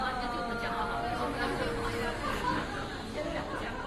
Daniao, Dawu Township, Taitung County - In aboriginal tribal streets
Paiwan people, birds sound, In aboriginal tribal streets, traffic sound
Taitung County, Dawu Township, 大鳥聯外道路, 4 April 2018